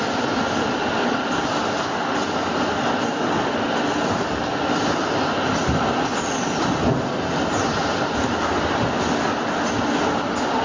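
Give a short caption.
Car-oil bottling and case-packing line machinery running steadily: a loud constant hum with dense clattering and clicks, and a few brief high squeaks.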